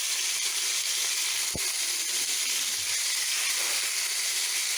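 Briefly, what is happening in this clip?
Marinated chicken pieces sizzling in hot oil in a non-stick frying pan.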